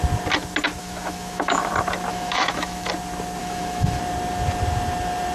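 Bolt of an Armalite AR-30 bolt-action rifle being worked after a shot: a quick run of sharp metallic clicks and clacks over about three seconds as the spent .300 Win Mag case is extracted and a fresh round chambered. A couple of dull low thumps follow near the end.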